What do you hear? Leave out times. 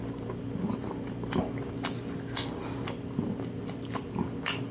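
Close-up chewing, with irregular sharp crunches and clicks in several clusters, of crisp battered sweet-and-sour pork (tangsuyuk), over a faint steady hum.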